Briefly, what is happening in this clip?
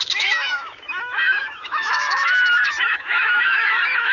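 A flock of birds calling, many short calls overlapping densely.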